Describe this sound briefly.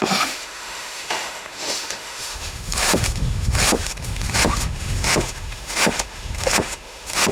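Chef's knife on a wooden cutting board: scattered knocks and scrapes.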